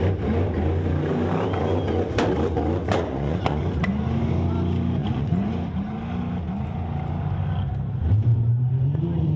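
Off-road race truck engines running hard and revving up and down as the trucks pass, with a couple of sharp knocks about two and a half seconds in. Near the end an engine climbs in pitch, then the sound cuts off abruptly.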